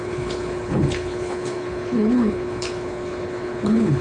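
A steady mechanical hum runs throughout. Over it, a woman makes short closed-mouth 'mm' sounds while chewing food, about a second in, again around two seconds, and near the end.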